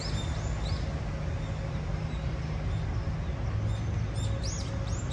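Small birds chirping: two runs of short, quick, arching chirps, about three a second, one near the start and one in the second half, over a steady low city rumble.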